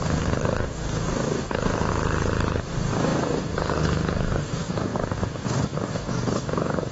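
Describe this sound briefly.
Domestic cats purring, a low rumble that swells and fades with each breath.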